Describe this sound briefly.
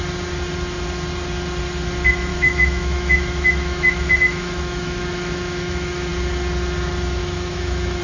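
Short high beeps in three scattered clusters, from keys being pressed on the CNC control, over the steady hum of the DMG Mori NTX 1000 machine running at idle.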